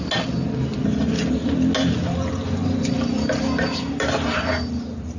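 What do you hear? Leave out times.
Black slotted spatula stirring raw marinated chicken pieces through thick masala in a nonstick pan: irregular clacks and scrapes of the spatula against the pan.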